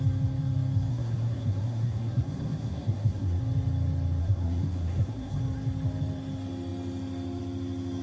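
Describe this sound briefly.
Automatic transmission valve-body test bench running.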